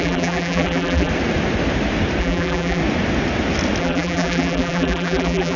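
Steady low rumble of distant sea breakers washing onto a sandy beach, with faint scattered clicks high up.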